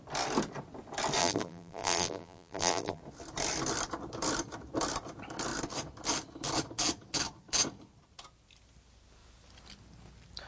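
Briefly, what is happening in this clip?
Hand ratchet with an extension and socket clicking in quick runs as the bolts holding a GE washer transmission to the tub bottom are unscrewed.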